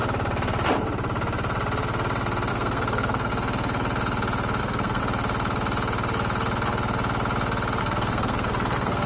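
Yanmar tracked mini dumper's 10-horsepower diesel engine idling steadily, with a single sharp knock about a second in.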